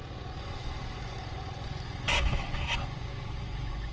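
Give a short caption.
Motorcycle engine running steadily while riding slowly through traffic, with road noise around it, heard from the bike itself.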